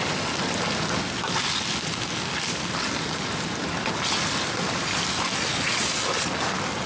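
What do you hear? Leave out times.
Sliced onions sizzling as they fry in a stainless steel pot, stirred with a wooden spatula.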